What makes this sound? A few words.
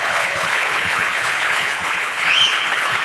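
applause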